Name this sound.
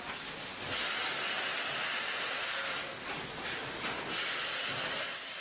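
packing machine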